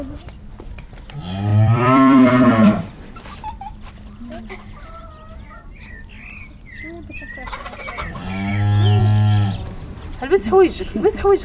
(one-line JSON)
{"title": "Laâssilat, Maroc - Conversations de femmes et bruits de vache", "date": "2021-02-28 15:47:00", "description": "Des femmes discutent dans la cour extérieure d'une maison. Une vache meugle dans une étable près de la maison.\nSon enregistré par Chahine et Loubna.", "latitude": "33.35", "longitude": "-7.73", "altitude": "186", "timezone": "Africa/Casablanca"}